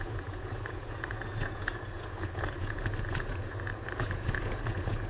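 Riding noise of a Kuickwheel S1-C Pro electric kick scooter, picked up by a camera mounted on the scooter: steady low wind rumble on the microphone, tyre and road noise, and small scattered rattles.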